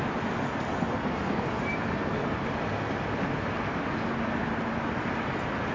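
Brooklyn street ambience: a steady wash of traffic noise, with a low engine hum showing briefly past the middle.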